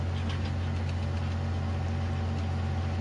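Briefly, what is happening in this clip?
White 2-105 tractor's six-cylinder diesel engine running steadily under load while pulling a hay tedder, heard from inside the cab.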